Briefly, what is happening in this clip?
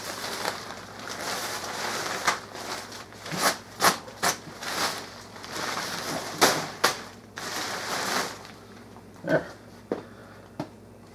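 Thin fabric of a deflated airblown inflatable snowman being lifted, shaken and bunched up by hand.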